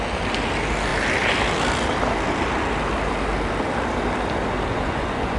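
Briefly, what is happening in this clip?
Distant trains moving on the tracks.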